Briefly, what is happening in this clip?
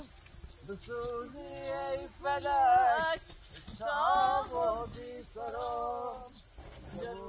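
Crickets chirring steadily at a high pitch.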